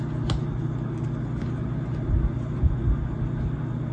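Steady low hum of room noise, with a faint click about half a second in and a few soft low bumps near the middle as a trading card is handled.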